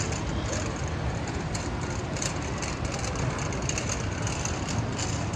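City street ambience: a steady rumble of passing traffic.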